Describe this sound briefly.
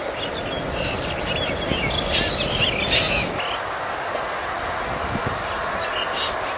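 Many small birds chirping and calling over a steady background hiss.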